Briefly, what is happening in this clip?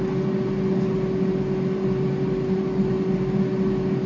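Steady mechanical hum with a constant tone, as from a fan or running appliance, with a few faint light ticks.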